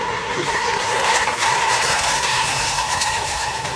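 Radio-controlled racing boats running at speed, their small engines giving a high, wavering whine at two different pitches, a little louder about a second in.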